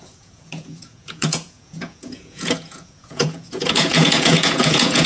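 Sewing machine: a few scattered clicks as it is set up, then about two-thirds of the way in it starts running fast, a rapid, even rattle of stitching. It is topstitching the folded edge of a cloth face mask over the elastic.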